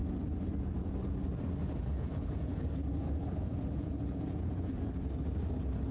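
Dirt-track race cars' V8 engines running steadily at low speed as the cars roll past close by, one after another.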